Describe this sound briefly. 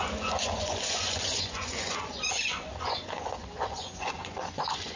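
Clear plastic packaging crinkling and rustling in short, scattered bursts as a small handbag is pulled out of it and handled.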